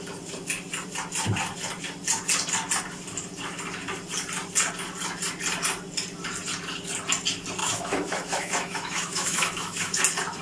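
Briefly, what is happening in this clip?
A small whisk stirring yogurt with a little warm milk in a bowl to smooth out the lumps: quick light ticks and scrapes of the whisk against the bowl.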